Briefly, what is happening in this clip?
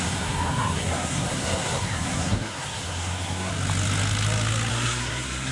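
Piper J-3 Cub's engine and propeller running at low power as it taxis past.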